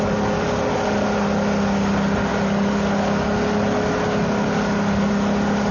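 Mercury outboard motor running at a steady speed with an even hum, over the rushing, churning water of the boat's wake.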